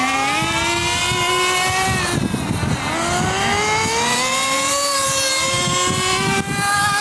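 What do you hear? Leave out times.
Nitro RC car engines, small two-stroke glow engines, running at high revs as the cars accelerate.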